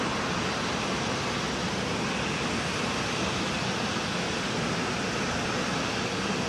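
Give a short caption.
Boeing 737-700's CFM56-7B turbofan engines running steadily at low power as the airliner rolls slowly into position on the runway: a constant rumble and hiss with a faint whine, no spool-up.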